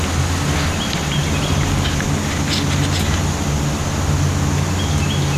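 Outdoor ambience: a steady low rumble, with two short runs of quick high chirps from a bird, about a second in and again near the end.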